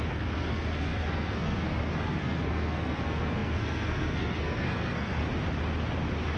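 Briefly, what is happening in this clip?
Cessna 172's piston engine and propeller droning steadily at climb power, heard from outside the aircraft with wind rushing over the microphone.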